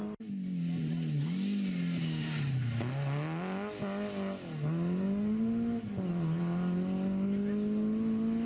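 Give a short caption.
Rally cars' engines revving hard, the pitch climbing and dropping again and again with gear changes and lifts off the throttle as the cars pass.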